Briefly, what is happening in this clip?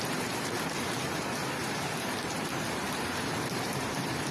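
Steady rain falling on a paved rooftop, an even hiss with scattered drops ticking.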